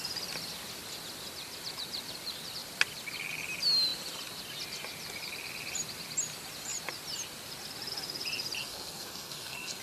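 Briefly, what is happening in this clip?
Birds chirping and trilling over quiet outdoor background noise, in many short high calls and trills with a few brief whistles.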